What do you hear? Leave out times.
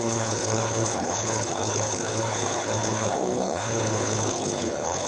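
Gasoline chainsaw running at high revs as it cuts into an areca palm stump, its engine pitch dipping briefly several times and recovering.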